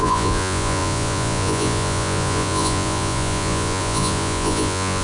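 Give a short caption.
Computer mouse clicking: about a dozen separate clicks at uneven intervals, over a faint steady hum.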